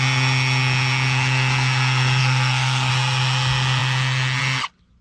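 Cordless drill-driver with a 13 mm socket screwing a spiral tent peg into crushed-stone gravel, the motor running at one steady pitch for about five seconds and then stopping abruptly. The peg screws in easily.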